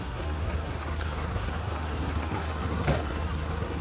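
Heavy rain falling steadily, with a low steady hum underneath and a single sharp knock about three seconds in.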